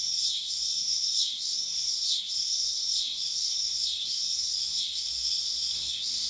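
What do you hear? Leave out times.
A cicada singing close up.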